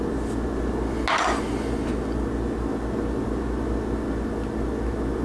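A single sharp clink of a metal spoon against crockery about a second in, over a steady low hum.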